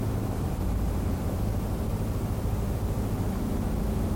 Berlin: Vermessungspunkt Friedel- / Pflügerstraße - Klangvermessung Kreuzkölln ::: 08.09.2010 ::: 01:57